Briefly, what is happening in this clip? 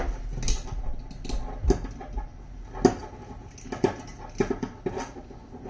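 Small metal coaxial connectors being handled and fitted together by hand, with an F-female to SMA-male adapter going onto a fiber-optic receiver. A few scattered clicks and taps come first.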